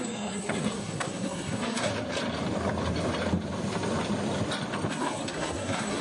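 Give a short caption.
Kobelco hydraulic excavator's diesel engine running steadily under load, with irregular clattering and knocking of broken rock as the bucket scoops it from the pile and dumps it into a steel dump-truck bed.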